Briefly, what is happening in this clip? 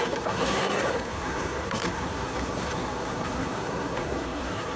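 Wooden hive frame scraping against the hive box and neighbouring frames as it is pried loose with a metal hive tool and lifted out.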